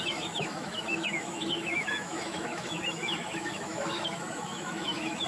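Background bird chatter: many short, quick chirps, each sliding downward, from small birds calling on and off, over a steady high-pitched insect hiss.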